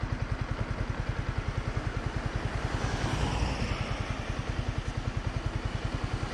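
Yamaha R15 V4's 155 cc single-cylinder four-stroke engine running at a low, even beat of about ten pulses a second. A rushing hiss swells and fades a little past the middle.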